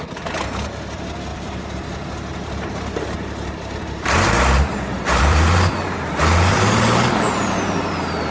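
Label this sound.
tractor engine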